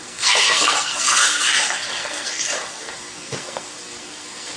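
Water poured into a drinking glass: a splashing pour lasting about a second and a half, then a few fainter splashes and a single light knock about three and a half seconds in.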